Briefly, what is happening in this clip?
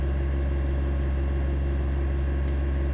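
John Deere 1025R compact tractor's three-cylinder diesel engine running steadily.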